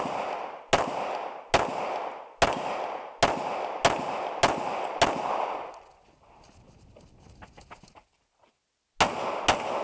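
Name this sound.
pistol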